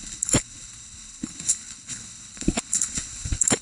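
A few faint computer mouse clicks, clustered about two and a half to three and a half seconds in, over quiet room tone.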